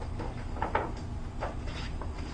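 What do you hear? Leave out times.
Pages of a large picture book being handled and turned, with a few brief soft paper rustles over a steady low background hum.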